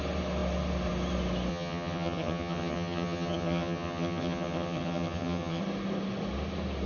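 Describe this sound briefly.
Shantui SD16L crawler bulldozer's diesel engine working under load as it climbs a steep dirt slope, its pitch dropping and rising several times, on a ground test after a transmission replacement.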